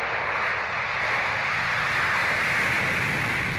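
Jet engines of a Tu-22M3 long-range bomber at takeoff power during its takeoff run: a steady, even noise with no rise or fall.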